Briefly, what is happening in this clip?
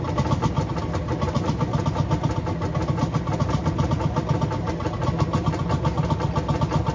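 Vintage hot-bulb tractor engine idling with a steady, rapid, even thumping beat.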